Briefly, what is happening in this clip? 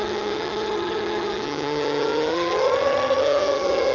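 Brushless motors and propellers of an FPV multirotor whining in flight, several close tones shifting in pitch with the throttle.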